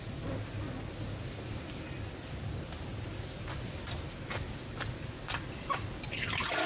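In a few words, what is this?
water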